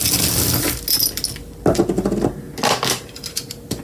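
Metal costume jewelry clinking on a tabletop as a pile is sorted and a bangle bracelet is set down. A short rustle comes first, then a few sharp metallic clinks, the loudest about two and three seconds in.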